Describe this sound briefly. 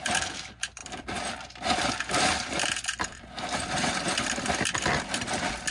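Homemade hand-cranked cat feeder, its dispenser turned by a 16mm film reel crank, with dry cat kibble rattling and clattering down into a bowl.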